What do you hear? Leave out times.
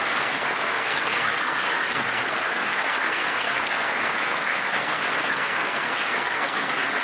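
Audience applause: many people clapping steadily.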